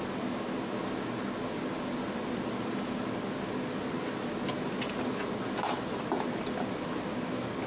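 A steady background hum, with a few light clicks and taps from wire light hangers and their cardboard box being handled, about six seconds in and again near the end.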